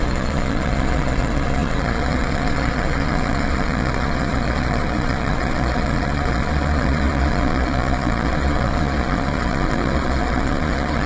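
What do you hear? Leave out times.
1992 Ford F700 bucket truck's engine running steadily at idle while the aerial boom is operated, its sound shifting briefly a few times.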